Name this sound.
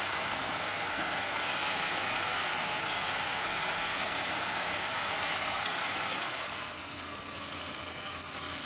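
fire truck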